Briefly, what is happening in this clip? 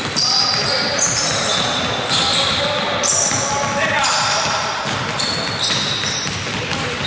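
Several basketballs being dribbled at once on a hardwood gym floor, with voices mixed in.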